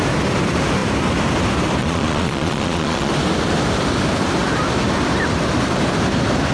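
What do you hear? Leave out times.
Ocean surf breaking and washing up a sandy beach: a steady, unbroken rush of waves.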